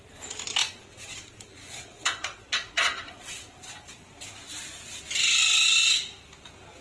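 Scattered metal clicks and knocks as parts and tools are handled during reassembly of a stacker's mast and chain, followed about five seconds in by a short, high screech of metal lasting under a second.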